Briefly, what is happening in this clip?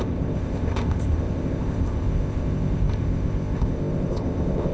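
Car driving along a dirt road: a steady low engine and tyre rumble, with scattered light clicks and rattles throughout.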